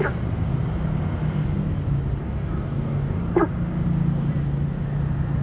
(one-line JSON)
{"title": "大學公園, Taipei City - Traffic and Frog sound", "date": "2015-07-02 20:10:00", "description": "Traffic Sound, Frog sound, in the park\nZoom H2n MS+XY", "latitude": "25.02", "longitude": "121.53", "altitude": "16", "timezone": "Asia/Taipei"}